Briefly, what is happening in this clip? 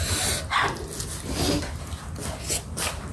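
Mouth noises of someone eating rice, fried fish and chilli sambal by hand: chewing and smacking with sharp breaths, in a string of short, fairly quiet noisy bursts.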